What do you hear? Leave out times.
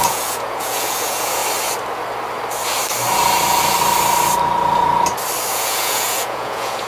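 Airbrush spraying paint in short hisses that stop and start as the trigger is worked.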